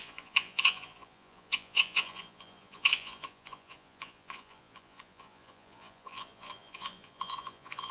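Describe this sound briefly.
Front drag knob of an Exory BG-5050 spinning reel being turned and unscrewed by hand.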